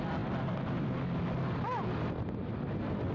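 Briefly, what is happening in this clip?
Motorcycle engine running steadily while riding, heard from the seat behind the rider, with wind rushing over the microphone.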